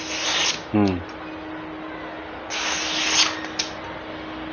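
Golok slaughtering-knife blade slicing through a held sheet of paper in a sharpness test, three quick slicing strokes, each a brief papery hiss.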